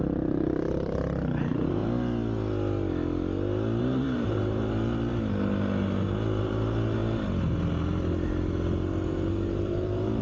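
Dirt bike engine under way, its note rising and falling with the throttle and stepping suddenly in pitch several times.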